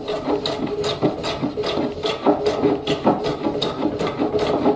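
A hand rasp filing a chamfer on the end edges of a pine workbench leg, in quick, even strokes of about four a second.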